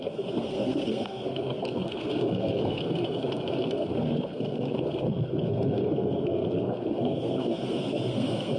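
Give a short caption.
Underwater sound on a diver's camera: a constant rushing rumble of scuba exhaust bubbles and water.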